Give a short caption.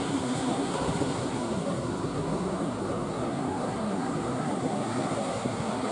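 Ocean surf breaking and foam washing up a sandy beach.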